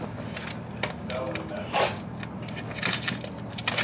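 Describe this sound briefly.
A dozen or more short knocks and clicks at uneven intervals, the sound of objects being handled and bumped, over a low steady hum.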